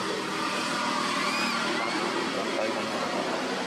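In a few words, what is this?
baby monkey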